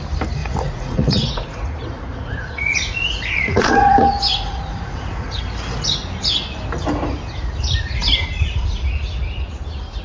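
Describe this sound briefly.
Small birds chirping and singing throughout, with sharp knocks on a wooden cutting board as a raw chicken is worked.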